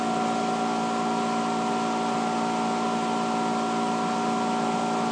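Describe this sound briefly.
Laptop cooling fan right next to the microphone, a steady whir with a constant hum of several fixed tones over hiss.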